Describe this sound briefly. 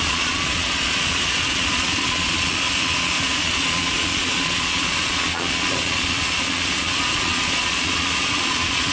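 Steady, unchanging machine noise with a hiss, holding level throughout.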